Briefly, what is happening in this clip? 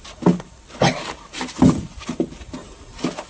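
Puppy giving short, repeated barks and yaps at its own reflection in a mirror, in irregular bursts.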